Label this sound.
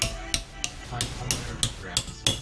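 hammer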